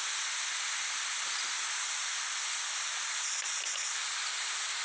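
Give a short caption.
Handheld gas torch burning with a steady hiss, heating the plastic injected retainers of a drive shaft universal joint to soften them.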